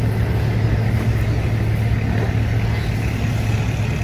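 Large diesel engine running steadily with a low, even hum, the sound of a boat engine on the waterway.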